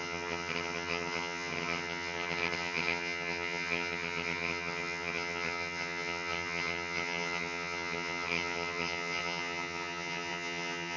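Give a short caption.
Yamaha 200 hp two-stroke V6 outboard motor running at a steady high speed while the boat planes, its engine note holding constant over the rush of water and wake.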